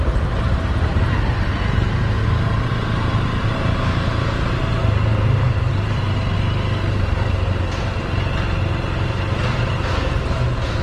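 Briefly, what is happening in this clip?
Motorcycle engine running steadily at low road speed, a constant low drone, with street traffic around it.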